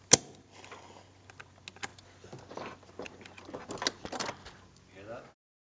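A sharp click, then a run of small irregular plastic and metal clicks and rattles as the Airlift 2 vacuum bleeder's adapter is worked off the coolant reservoir. The sound cuts off abruptly about five and a half seconds in.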